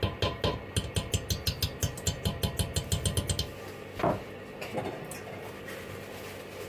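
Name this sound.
whisk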